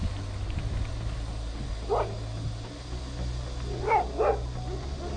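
Dogs barking: a single bark about two seconds in, two more a couple of seconds later, then a quick run of barks near the end.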